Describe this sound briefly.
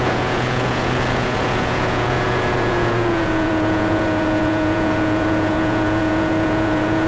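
Motor and propeller of a radio-controlled powered glider running steadily in flight, a constant whine over rushing air.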